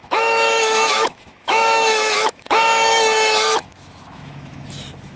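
DeWalt DCP580 cordless power planer triggered in three short bursts of about a second each. Each time its motor whines quickly up to speed and then cuts off sharply, as it takes light passes over the end of a 2x8 ridge beam to flatten it.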